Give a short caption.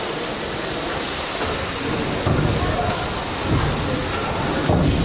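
Steady hiss of steam from the Bratch steam engine.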